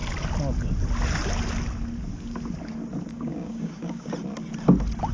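Wind rumbling on the microphone and water sloshing around a kayak at sea, easing off for a moment, then coming back with a couple of knocks near the end.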